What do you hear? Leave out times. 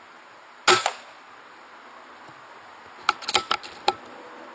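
Air rifle shot.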